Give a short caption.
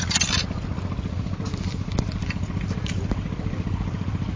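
Steady low engine drone, running evenly throughout.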